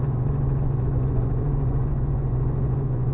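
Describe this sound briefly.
Robinson R44 helicopter heard from inside the cabin in flight: a loud, steady drone of rotors and piston engine with a strong, constant low hum.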